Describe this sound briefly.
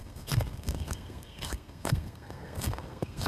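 Leatherman P4 multitool blade carving a green stick.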